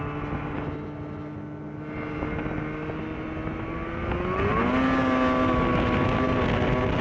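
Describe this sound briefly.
Snowmobile engine running under way.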